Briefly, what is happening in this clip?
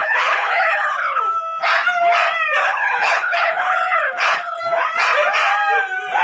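Huskies howling together in a chorus of overlapping, wavering howls broken by short gaps.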